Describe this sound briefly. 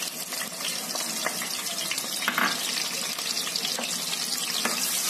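Sliced onions sizzling and crackling in hot oil in a pressure cooker as they start to fry, stirred with a metal spoon that clinks against the pot a few times.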